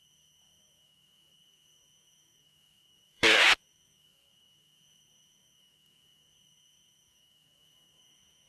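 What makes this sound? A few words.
radio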